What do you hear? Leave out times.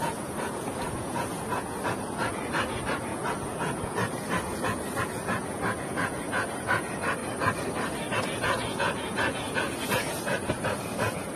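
A dog panting hard, in a quick, steady rhythm of short breaths.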